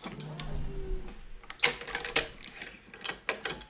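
Racquet stringing machine tensioning a main string: a brief steady mechanical whir lasting about a second, then a series of sharp clicks and clacks from the machine's parts.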